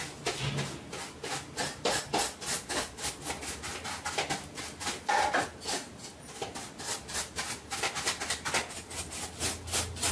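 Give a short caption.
A paintbrush scrubbing the plastic underside of an iRobot Roomba 671 robot vacuum to clear dust and hair: a fast, steady run of short scratchy strokes, broken by a few louder knocks.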